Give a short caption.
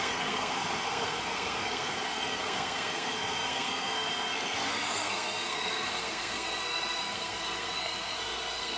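Food processor motor running steadily while it blends chickpeas, tahini, garlic and olive oil into hummus.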